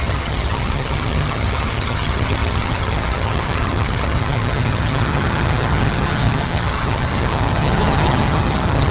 沙河溪, Gongguan Township - stream
stream, traffic sound, Binaural recordings, Sony PCM D100+ Soundman OKM II